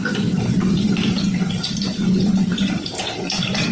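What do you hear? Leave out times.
Battered calamari rings and French fries deep-frying in hot oil, sizzling with irregular crackles and pops, over a steady low hum.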